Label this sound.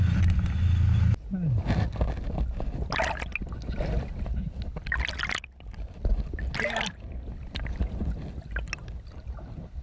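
boat and water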